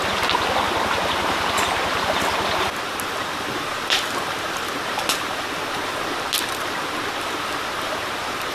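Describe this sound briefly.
A shallow stream trickling faintly over rocks.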